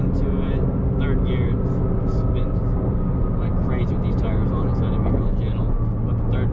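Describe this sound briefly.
Supercharged V8 of a 2019 C7 Corvette Z06 accelerating, heard from inside the cabin with its pitch rising.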